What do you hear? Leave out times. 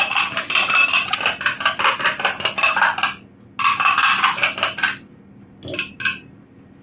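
Chopsticks beating eggs in a glass bowl: a rapid, even clicking of the sticks against the glass.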